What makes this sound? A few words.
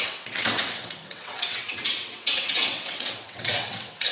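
tyre rubber tearing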